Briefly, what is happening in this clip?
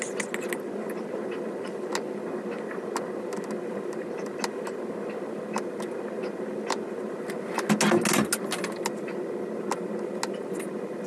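Steady low hum broken by three short bursts of clattering, like small hard objects or keys being handled.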